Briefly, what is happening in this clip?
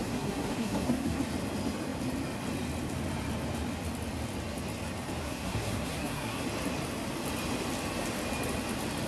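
Intermodal freight cars rolling past: container well cars and trailer flatcars, with a steady, continuous wheel-on-rail rumble.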